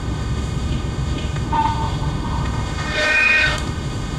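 A goat bleats about three seconds in: one wavering call of under a second. Fainter short calls come a little earlier and again near the end. A steady low rumble runs underneath.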